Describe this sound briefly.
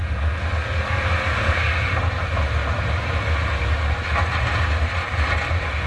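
Onboard sound of a long-travel Subaru Outback driven fast over a rough gravel track: a steady low rumble of engine, tyres and wind with a rattling clatter over the stones, and three sharp knocks from the suspension or body hitting bumps.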